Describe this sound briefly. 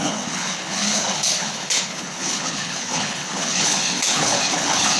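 Light taps and knocks on a hardwood floor at irregular moments, from a crawling baby's hands and the small toy truck he pushes along.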